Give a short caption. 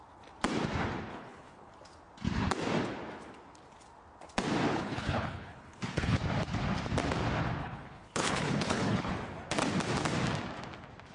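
Aerial firework shells bursting one after another.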